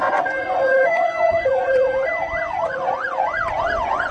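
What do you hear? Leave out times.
Police car siren sounding a two-tone hi-lo pattern.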